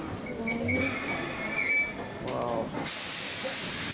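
Island Line class 483 electric train, former London Underground 1938 tube stock, coming to a stop with a high, steady squeal as it slows. About three seconds in, a sudden loud hiss of compressed air comes as the air-operated doors open.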